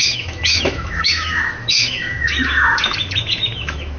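Caged long-tailed shrike (cendet) calling loudly: four harsh calls about half a second apart, then a falling whistled note and a quick chatter near the end.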